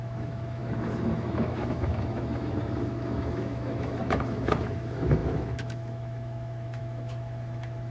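O gauge model Peckett 0-4-0 saddle-tank locomotive running on track, its motor and wheels rattling and clicking over rail joints and points as it approaches, then going quiet as it stops about two-thirds of the way through. A steady low hum runs underneath throughout.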